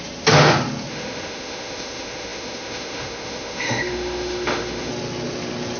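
Two loud knocks, then a short beep about three and a half seconds in and a microwave oven starting up with a steady low hum, heating food to melt cheese.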